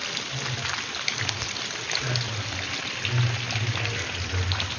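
Footsteps squelching through wet mud, about one step a second, over a steady wet hiss.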